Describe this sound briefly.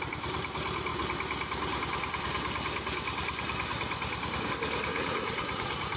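Small engine of a homemade jerico-style mini tractor running steadily at idle with a fast, even firing beat.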